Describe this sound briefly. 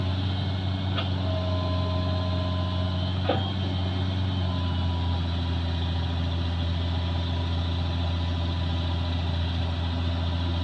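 Hitachi crawler excavator's diesel engine running steadily under load while it works its way off a lowbed trailer, the engine note shifting slightly as the controls are worked. Thin whining tones come and go over it.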